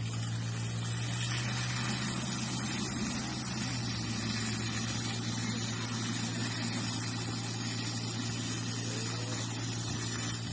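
Portable fire pump engine running steadily under load, feeding the attack hoses, with the steady hiss of the water jets spraying from the nozzles.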